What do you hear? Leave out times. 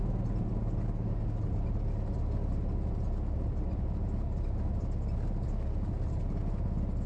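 Cessna 172's piston engine and propeller droning steadily, heard from inside the cockpit.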